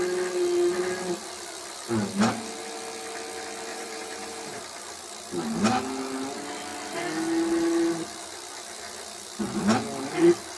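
Electric bike rear hub motor run by an aftermarket controller, whining as it spins up and slows down several times. Between changes the whine holds a steady pitch for a second or two, and there are quicker short spin-ups near the end.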